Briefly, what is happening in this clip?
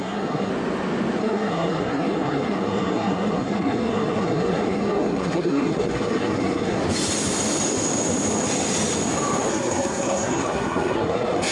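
A long freight train of empty flat wagons, hauled by a Class 60 diesel locomotive, rolling steadily past at close range: continuous rumble and clatter of wheels on the rails with wheel squeal.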